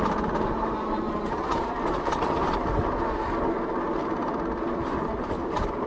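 Fat-tire electric bike rolling over a bumpy, corrugated dirt trail: a steady rumble from the tires with scattered rattles and knocks.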